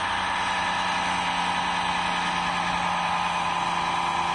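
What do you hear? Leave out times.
1970 Plymouth Cuda's 340 Six Pack V8 (three two-barrel carburettors) held at high, steady revs during a burnout with the rear tyres spinning.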